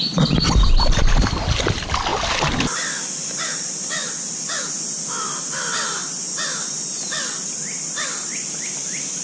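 Loud close knocks and rustling for the first few seconds. After that, a steady high insect buzz runs on, and a bird calls over it with a short harsh call repeated about twice a second.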